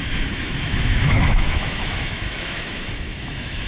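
Heavy surf breaking and washing up the shore, with wind buffeting the microphone. A louder surge of surf comes about one and a half seconds in.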